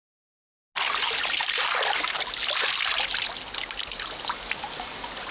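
Water splashing and dribbling as a man scoops stream water in his cupped hands and drinks, over the steady trickle of a shallow stream. It starts abruptly about half a second in, busiest over the next two seconds, then settles to the quieter running of the stream.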